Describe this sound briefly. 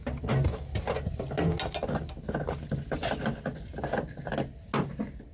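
Irregular clicks and knocks of hands at work: a tractor's plastic fuel-tank filler cap being unscrewed and its hinged cover handled.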